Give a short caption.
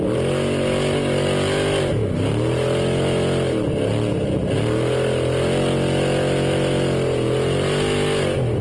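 Thundercar dirt-track stock car engine heard from inside the cockpit, running hard at racing speed. Its pitch dips and climbs again several times as the driver comes off the throttle for the turns and gets back on it.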